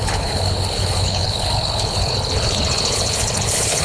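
A steady high-pitched insect trill, with a fast fine ticking high above it in the middle, over a low rumble.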